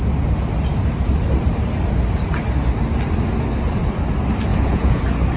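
Steady low rumble of road traffic in the background, with no distinct events.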